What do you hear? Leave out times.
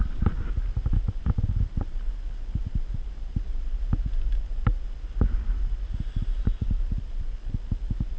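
Steady low rumble with irregular knocks and rubs: handling noise on a body-worn camera's microphone while fighting a fish on a fly rod.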